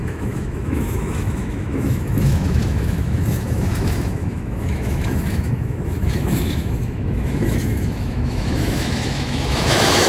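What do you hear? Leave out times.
A cut of freight cars (boxcars and a tank car) rolling past at close range on yard track, the wheels clacking over the rails.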